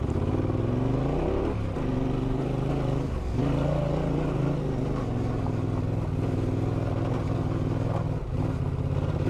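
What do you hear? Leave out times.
Adventure motorcycle engine running on a steep rocky trail climb, its revs rising and falling several times.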